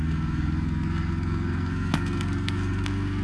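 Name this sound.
machine gun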